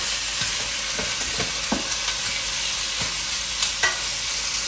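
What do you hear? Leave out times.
Lamb liver sizzling in hot vegetable oil in a slow cooker's pot on sauté mode.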